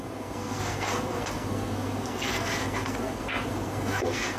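Kitchen knife cutting raw lamb into cubes, with a few light knocks of the blade on a plastic cutting board; the sharpest comes a little after four seconds in. A steady low hum runs underneath.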